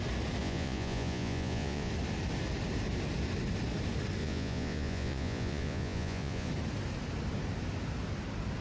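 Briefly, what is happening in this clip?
Whitewater rushing over and between boulders at a small river waterfall and rapids.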